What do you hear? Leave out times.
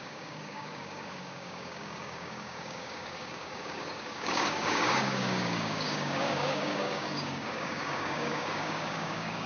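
Diesel engine of an MB Trac 65/70 forestry tractor driving at low speed.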